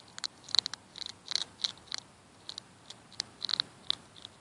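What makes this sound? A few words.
hedgehog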